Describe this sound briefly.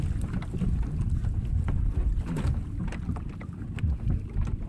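Wind rumbling on the microphone, with scattered knocks and rustles as a gill net is hauled over the side of a wooden outrigger boat.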